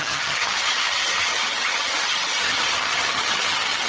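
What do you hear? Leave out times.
Water splashing and sloshing steadily as African elephant calves and adults wade and drink in a waterhole.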